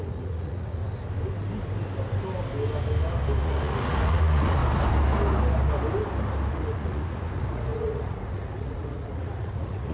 Impasse Guidotti, Nice, France - morning traffic & birds
The morning traffic and birds. The speech and thuds you can hear come from men setting up the vegetable stall across the road.